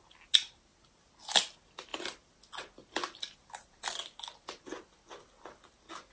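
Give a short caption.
Close-up chewing and crunching of crisp raw vegetables such as cabbage: many short, irregular crunches and wet mouth clicks, fairly quiet.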